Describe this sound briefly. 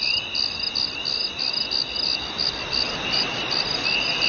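A chorus of crickets chirping steadily on a summer night, several insects layered at different pitches, with rapid, evenly spaced chirps and a continuous high trill.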